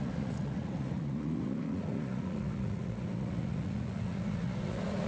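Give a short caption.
Ferrari F430 V8 engine running and revving, its pitch rising in several sweeps as it accelerates away, over the steady low running of engines close by.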